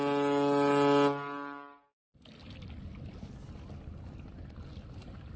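A passenger launch's horn sounds one long steady blast of about two seconds, swelling and then dying away. After a brief gap, steady wind noise on the microphone follows.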